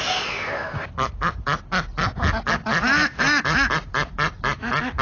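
A duck quacking in a rapid, steady run of short quacks, several a second, starting about a second in after a brief falling hiss.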